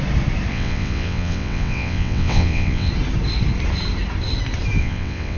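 Birds chirping in short, repeated calls over a low, steady outdoor background rumble.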